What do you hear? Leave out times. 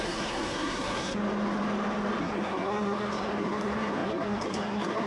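Steady running of food-plant machinery: a stainless wire-mesh conveyor and quick-freezer unit, with a steady hum and scattered light clicks.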